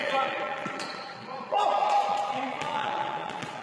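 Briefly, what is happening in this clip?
A basketball bouncing and being dribbled on a hardwood court, many separate thuds through the whole stretch, mixed with players' voices calling out across the gym.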